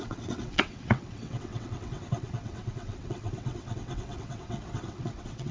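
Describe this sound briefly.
Yellow coloured pencil scratching faintly on paper as it shades in a colouring book, with a few sharp ticks.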